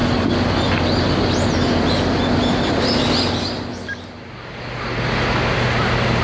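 Outdoor ambient noise with a steady low motor hum and faint bird chirps in the first half; the sound dips briefly about halfway through, then a steady low hum carries on.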